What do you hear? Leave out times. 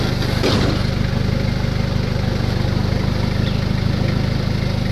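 Toyota Hilux's 3.0 turbo diesel engine running steadily at low revs while crawling over rocks.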